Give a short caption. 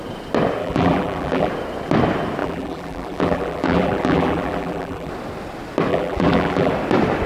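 Aerial fireworks shells bursting one after another in a rapid barrage, each a sudden boom that fades off.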